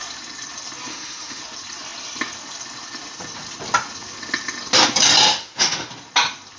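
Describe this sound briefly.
Dishes clattering as plates and bowls are moved about in a dish drying rack: scattered knocks.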